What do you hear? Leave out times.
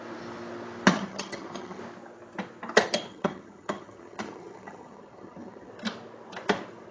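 Irregular clicks and knocks of plastic and metal as a meat-mincer attachment's metal feed tube and plastic locking ring are fitted onto an electric juicer-set motor base, over a steady low hum.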